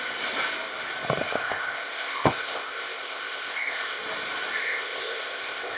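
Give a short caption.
Steady hissing machine noise inside a walk-through funhouse maze, with a few sharp knocks.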